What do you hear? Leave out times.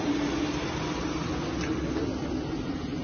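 A motor vehicle engine running steadily, heard as a continuous low drone with road noise.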